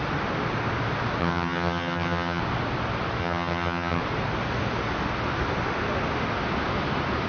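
Steady rushing outdoor noise with a low hum underneath, heard while riding a bicycle along a beachfront path: a mix of wind on the microphones, surf and distant traffic. A faint high hiss comes in briefly about five seconds in.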